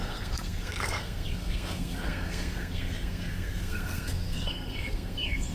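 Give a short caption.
Several birds singing and chirping over a steady low background hum.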